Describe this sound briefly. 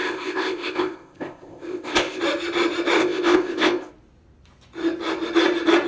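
Hand-sawing a wooden dovetail joint: a backsaw cuts down the lines in runs of quick strokes.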